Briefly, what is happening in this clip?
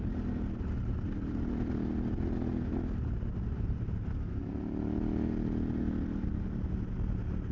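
KTM 1090 Adventure R's V-twin engine running under way as the motorcycle is ridden along a dirt road, its pitch rising and falling with throttle changes over a steady low rumble.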